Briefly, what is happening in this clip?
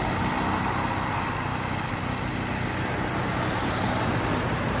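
Cessna U206G Stationair's air-cooled flat-six piston engine and propeller running steadily at low power as the plane taxis.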